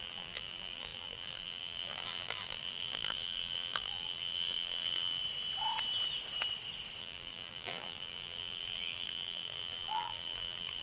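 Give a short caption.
Steady high-pitched drone of insects, with scattered short clicks and snaps of leaves and stems as java plums are plucked from a cut branch, and a few brief bird chirps.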